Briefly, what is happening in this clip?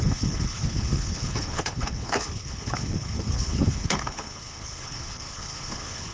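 Plastic wheel-arch liner being pushed and flexed into place, giving scattered sharp plastic clicks and knocks.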